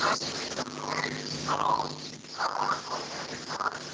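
Irregular short bursts of sound over a steady low hum, coming through a participant's unmuted microphone on an online video call.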